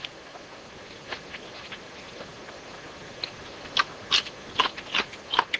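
Eating a salad: short crisp crunching clicks, a few scattered at first and then a quick run of them about three and a half seconds in.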